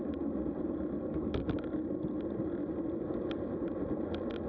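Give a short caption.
Road bike being ridden: steady rushing wind and tyre noise with frequent small clicks and rattles.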